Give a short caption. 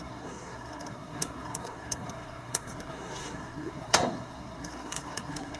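Scattered light metal clicks and clinks as an exhaust V-band clamp and downpipe are worked into line on a snowmobile turbocharger outlet by hand.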